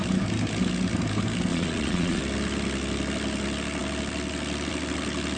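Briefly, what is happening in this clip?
Large engine idling steadily.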